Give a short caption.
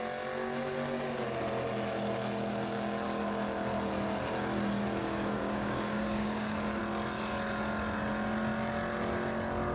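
Ford Falcon gasser's engine launching at full throttle down a drag strip.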